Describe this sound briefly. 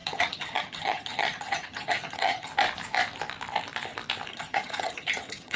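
Welsh corgi chewing raw chicken.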